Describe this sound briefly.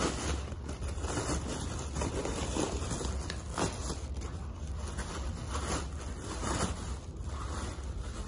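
Thin black plastic bag crinkling, rustling and tearing as it is pulled open and peeled off a new piston and connecting rod, with a few sharper crackles along the way.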